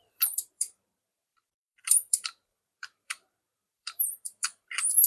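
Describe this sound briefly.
Freshly repaired air-conditioner control board squealing on power-up: its switch-mode power supply gives thin, very high-pitched whistles that rise in pitch.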